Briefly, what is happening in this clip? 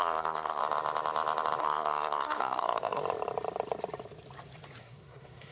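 RC boat's small gas engine running hard.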